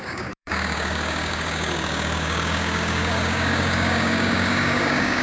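Powertrac Euro 50 tractor's diesel engine running steadily close by under the load of a mud-filled trolley. It comes in right after an abrupt cut in the sound just under half a second in.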